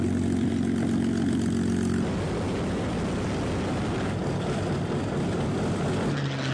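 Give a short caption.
Piston-engine propeller aircraft running in flight, heard in a string of short cut-together clips.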